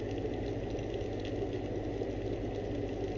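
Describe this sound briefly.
Steady hum and watery hiss of aquarium pump and filter equipment heard underwater, with a thin high whine and a few faint clicks.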